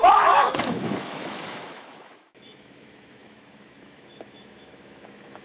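A swimmer jumping into the sea: a loud splash with a shout that fades over about two seconds. Then, after an abrupt cut, the low steady engine hum of vans driving slowly on a gravel track, with a few faint clicks.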